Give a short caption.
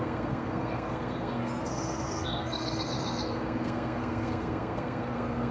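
Steady hum of distant road traffic from the highway overpasses.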